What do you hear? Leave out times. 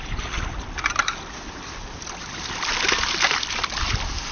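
River water splashing and sloshing in irregular strokes.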